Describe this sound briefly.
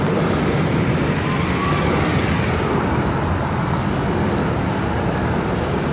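Steady road traffic noise: a low rumble of passing cars.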